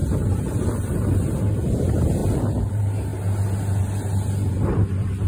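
Motorboat engine running steadily under way, with water rushing past the hull.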